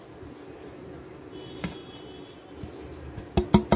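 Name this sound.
plate and bowl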